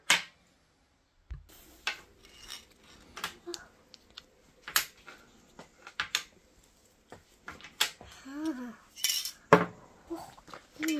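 Scattered sharp clicks and clinks, with a young child's voice in the background several times in the second half.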